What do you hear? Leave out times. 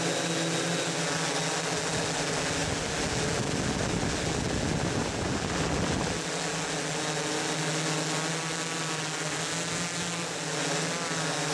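MikroKopter XL octocopter's eight electric motors and propellers buzzing steadily in flight, their whine shifting in pitch now and then over a rushing noise.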